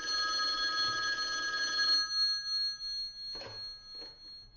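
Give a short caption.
Telephone line being dialed, with a brief run of dialing tones.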